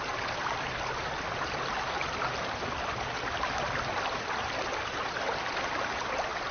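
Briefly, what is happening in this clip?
Steady trickling, bubbling water with many fine crackles, running on without change.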